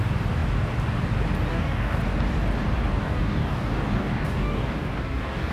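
Steady outdoor background noise: a heavy low rumble with hiss above it, even throughout, with no distinct events.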